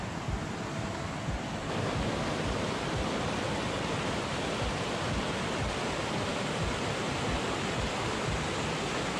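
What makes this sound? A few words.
stream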